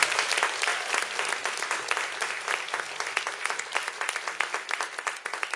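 Audience applauding, dense clapping that thins out and fades away toward the end.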